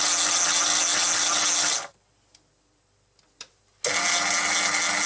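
Proxxon PD 250/e mini lathe running with its gear train engaged for the screw-cutting feed. It stops abruptly a little over one and a half seconds in. After a brief silence and a click, it starts again about four seconds in.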